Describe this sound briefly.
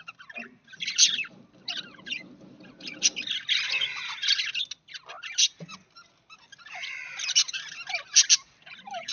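A flock of budgerigars chattering and warbling, with many sharp chirps and squawks mixed in. It comes in bursts with brief pauses between them.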